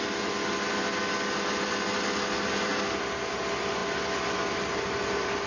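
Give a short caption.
Steady mechanical drone of running site machinery, with several steady humming tones over a hiss.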